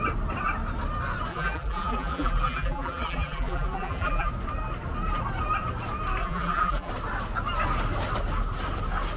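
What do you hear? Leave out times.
A large flock of caged laying hens clucking together, a steady din of many overlapping calls.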